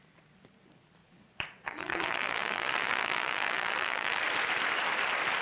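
A studio audience breaking into steady applause about one and a half seconds in, after a short near-quiet stretch and a sharp click.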